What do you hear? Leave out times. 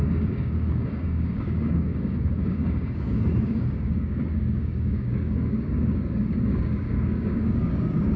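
Class 09 diesel shunter's English Electric six-cylinder engine running as the locomotive moves a Pullman coach along the line, a steady low drone.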